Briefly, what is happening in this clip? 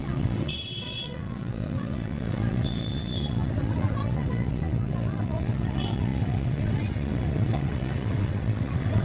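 Busy street crowd chatter with traffic, and vehicle horns tooting several times in short blasts.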